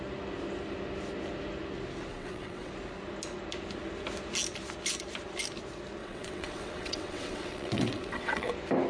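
Valve cover bolts being run in on a motorcycle cylinder head with a small socket ratchet: a scattering of sharp metallic clicks, then a few louder knocks near the end as tools are handled on the bench, over a steady hum.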